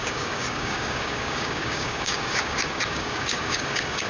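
Ink sponge dauber dabbed onto a small piece of cardstock: a run of light, sharp taps, about four a second, starting about halfway through.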